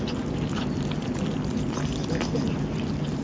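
Several cats eating from a plastic tub, chewing and smacking in small scattered wet clicks over a steady low background hum.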